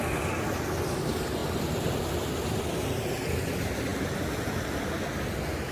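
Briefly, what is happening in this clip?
Mountain stream rushing steadily, water pouring over a small rock cascade into a pool and running over stones.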